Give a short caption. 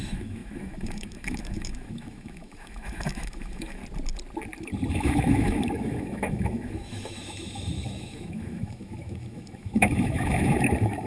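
Scuba diver breathing through a regulator underwater: a low bubbling rumble on each exhale.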